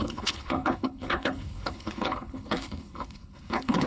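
Irregular metallic clicks and clinks of a size 21 socket and breaker bar working on the sump plug of a Peugeot 1.6 HDI engine, being turned anti-clockwise to crack the plug loose.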